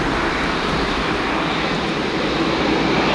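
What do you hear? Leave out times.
Jet engines of a twin-engine Airbus widebody airliner at takeoff, a steady rushing noise with faint slow pitch glides.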